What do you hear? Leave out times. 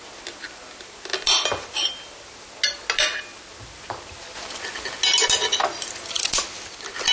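Dishes and cutlery clinking and knocking at irregular intervals, with a few sharper clatters among lighter clinks.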